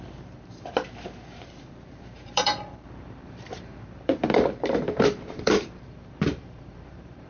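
A cooking utensil and a plastic food container clinking and knocking against a frying pan as food is spooned into it: scattered sharp clicks, with a busier run of louder knocks about four to five and a half seconds in.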